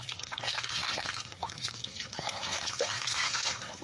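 Small splashes and trickling in shallow muddy water as a stranded fish flaps about, with a run of louder splashes about three seconds in.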